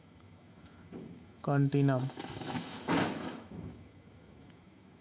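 Steady high-pitched trill of crickets throughout. A man's voice makes two short hums a little under two seconds in, and there is a brief rustle about three seconds in.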